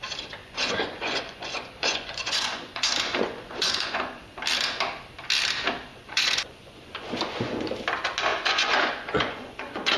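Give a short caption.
Hand ratchet clicking in repeated runs of strokes, with metal clinks and knocks, as bolts are run in to hold a steering-gearbox reinforcement plate to the frame.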